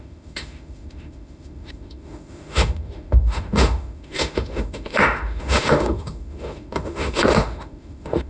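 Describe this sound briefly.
Large kitchen knife chopping through a whole kabocha squash on a wooden cutting board, giving a series of sharp knocks as the blade goes through the hard rind and hits the board. After these, softer scraping as the seeds are scraped out of a cut quarter.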